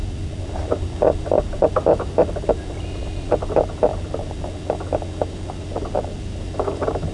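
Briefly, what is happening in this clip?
Handling noises from a rod and baitcasting reel in a fishing kayak.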